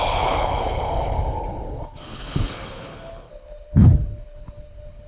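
A single short, loud puff of breath blown close to the microphone about four seconds in, blowing out a candle. Before it, faint ringing tones fade away.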